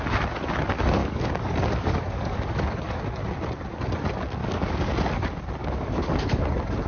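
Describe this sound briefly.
Passenger express train heard from its open doorway while running at speed: a steady rush of wind over the microphone mixed with the rumble of wheels on the track, with occasional short clatters.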